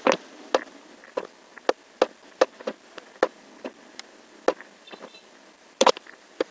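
Computer mouse button clicking: single sharp clicks at an irregular pace, roughly two a second, with a quick double click about five and a half seconds in.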